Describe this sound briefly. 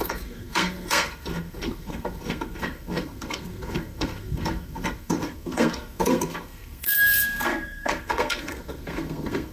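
Hands handling the metal casing of a Decent espresso machine: a run of small clicks and knocks, with a few sharp metallic strikes, three of which ring briefly.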